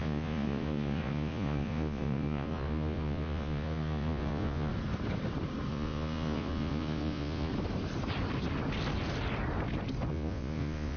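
Steady wind noise over the microphone of a Kawasaki Ninja 250 riding at highway speed, with the engine running underneath. The hiss swells briefly a little past the middle.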